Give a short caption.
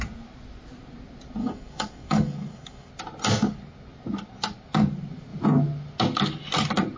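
Irregular clicks and clunks from an Akai CS-732D cassette deck being worked by hand: its power switch, the spring-loaded cassette door ejecting open, and a cassette being handled and loaded into the door.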